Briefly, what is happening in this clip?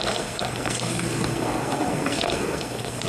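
Soft footsteps on a tiled floor: faint, irregular clicks and scuffs over a low steady hum.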